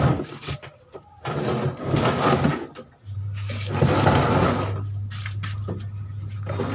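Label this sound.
washing machine cover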